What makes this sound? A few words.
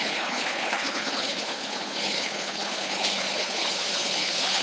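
rain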